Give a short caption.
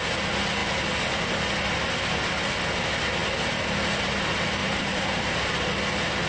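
Large vertical band sawmill running idle between cuts, its blade clear of the wood: a steady, unchanging machine drone.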